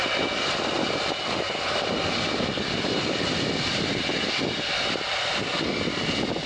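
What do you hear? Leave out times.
Two Panavia Tornado jets taxiing, their RB199 turbofan engines running at low power: a steady jet rumble with a high whine.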